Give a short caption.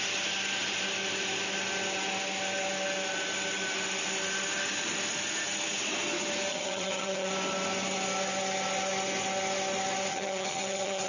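Granule-making machine line running: a steady, loud machine noise with a strong hiss.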